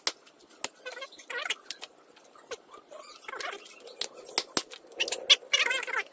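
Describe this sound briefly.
A large knife chopping and shaving the husk of a young green coconut: a string of sharp, irregular chops and cuts.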